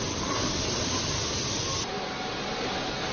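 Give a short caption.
Paint-booth spray robots.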